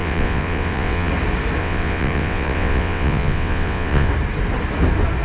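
Moscow Metro "Moskva" train running, heard from inside the passenger car: a steady, dense rumble of wheels on rails, with a few faint clicks.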